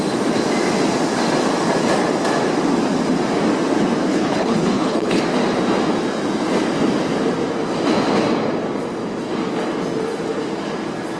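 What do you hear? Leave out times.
A New York City subway train of R68-series cars pulls out of an underground station, its wheels clattering and rumbling on the rails.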